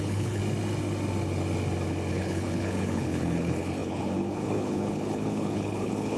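Off-road 4x4 SUV engine running hard and steady under load as the vehicle churns through deep mud ruts.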